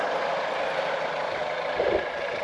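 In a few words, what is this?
ambient noise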